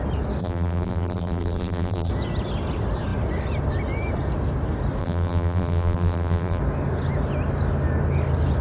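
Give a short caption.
Distant passenger train running along the line, a steady low rumble that slowly grows louder as it approaches, with small birds chirping throughout.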